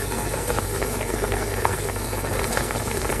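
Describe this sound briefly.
Vegetarian sausages frying in a covered frying pan: a steady sizzling hiss with small crackles.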